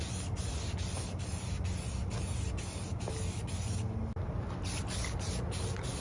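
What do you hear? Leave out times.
Rust-Oleum aerosol spray-paint can spraying in a long run of short hissing bursts.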